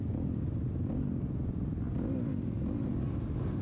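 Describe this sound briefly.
Several motocross bikes' engines running together, with a loud steady drone.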